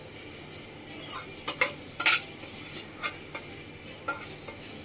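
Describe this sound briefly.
A metal spatula stirring and scraping vermicelli in a stainless steel kadhai, with several sharp clinks against the pan.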